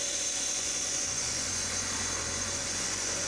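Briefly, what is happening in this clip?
Align T-Rex 450 XL electric RC helicopter flying: a steady high whine from its motor and gears over the whirr of the rotor blades, the pitch shifting a little as it manoeuvres.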